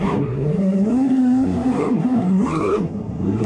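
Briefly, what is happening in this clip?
FPV racing quadcopter's brushless motors and lightweight prototype propellers whining.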